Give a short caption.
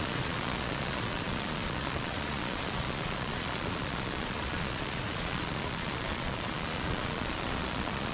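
Steady, loud rush of a mountain valley stream in heavy rain.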